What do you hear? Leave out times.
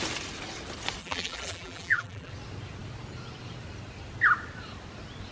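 Irregular crackling and rustling of dry leaves and twigs, busiest in two stretches, with three short rising bird chirps.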